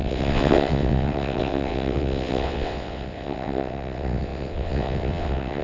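Wind buffeting the microphone and water sloshing at the shoreline: a steady low rumbling noise with small splashy rises.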